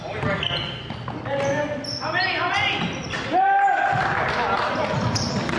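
A basketball being dribbled on a hardwood gym court, with sneakers squeaking and players' voices during live play, all ringing in a large gym. A louder, pitched, arching sound comes about three and a half seconds in.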